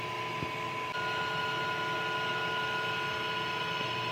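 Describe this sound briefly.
xTool M1 10-watt laser cutter running while it cuts out an ornament in 7 mm cherry: a steady whirring with a low hum and a steady whine.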